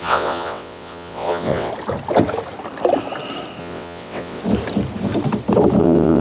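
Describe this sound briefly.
A hooked largemouth bass splashing at the surface as it is brought alongside a small aluminum boat and landed by hand: water splashing and sloshing in short, scattered bursts, with a few brief knocks.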